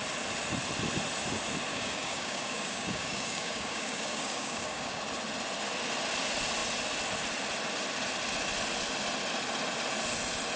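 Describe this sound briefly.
Air-ambulance helicopter's turbine engines running with the main rotor turning on the pad before lift-off: a steady high whine over the rotor's rushing noise.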